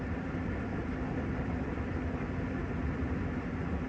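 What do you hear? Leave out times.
Panasonic top-loading washing machine with its wash basket spinning at speed: a steady whir with a constant hum over a low rumble.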